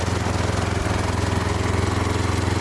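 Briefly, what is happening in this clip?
Ariens 1028 snowblower engine running steadily on a test run after a gearbox replacement.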